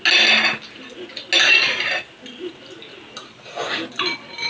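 Spoons and forks clinking and scraping on ceramic plates while people eat, with two short louder scrapes in the first two seconds, then only faint light ticks.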